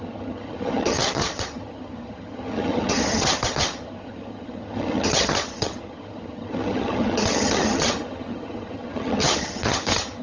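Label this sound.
welder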